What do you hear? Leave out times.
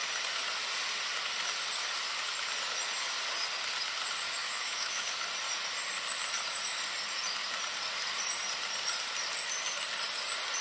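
HO scale model container train rolling past on its track: a steady whir of the motor and the cars' wheels.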